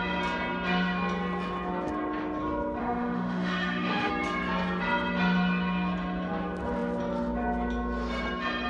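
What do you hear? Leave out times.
A ring of church bells rung half-muffled: a continuous, even sequence of bell strikes in which each bell sounds one clear open stroke and one dull muffled stroke in turn. This is the traditional ringing for mourning or remembrance.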